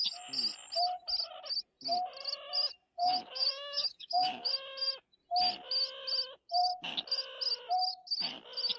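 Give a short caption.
Bird-call recording of greater painted-snipe (nhát hoa) and chàng nghịch calls mixed together.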